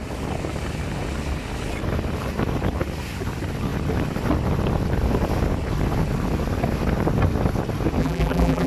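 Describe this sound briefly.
Motorboat engine running steadily under way across open sea, with wind buffeting the microphone and water rushing past the hull.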